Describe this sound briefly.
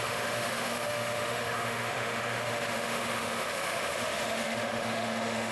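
Stihl backpack mist blower running steadily, its engine holding one even note under a loud rush of air as it blasts pesticide spray into fir trees.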